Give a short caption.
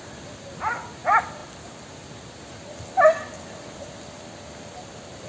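A hunting dog yelping off in the brush.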